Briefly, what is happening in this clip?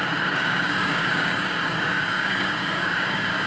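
Hamilton Beach food processor grinding almond pieces into almond butter. Two short plastic clicks as the lid is fitted.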